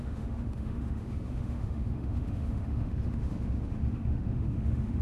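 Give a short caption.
Tugboat's diesel engine running with a deep, steady rumble.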